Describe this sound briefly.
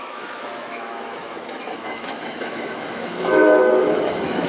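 NJ Transit GP40PH-2B diesel locomotive's air horn sounding repeated long and short blasts as the train approaches, over the low hum of its engine.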